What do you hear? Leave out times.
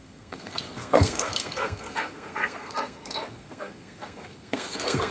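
Two dogs play-fighting on carpet.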